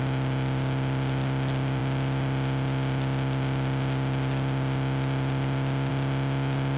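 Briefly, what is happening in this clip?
Motorcycle engine running steadily at cruising speed on the move, under a constant rush of wind and road noise.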